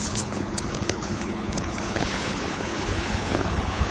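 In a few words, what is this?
background hum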